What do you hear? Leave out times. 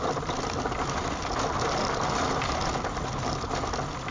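Tata Xenon pickup driving slowly over a rough, stony dirt track.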